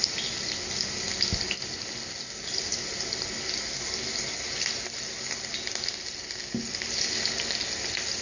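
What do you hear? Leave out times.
Cubed eggplant sizzling as it fries in hot oil in a nonstick pan, with a few light scrapes and taps of a silicone spatula stirring the cubes.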